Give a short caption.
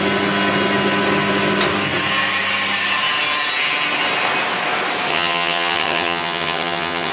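Electric vegetable slicing machine running.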